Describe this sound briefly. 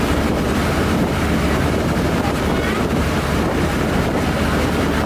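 Small passenger launch's engine running steadily under way, with wind buffeting the microphone and water washing along the hull.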